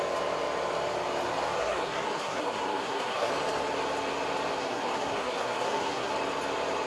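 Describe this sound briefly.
Farm tractor engine running steadily, heard from inside the cab, a constant drone with a steady pitched hum.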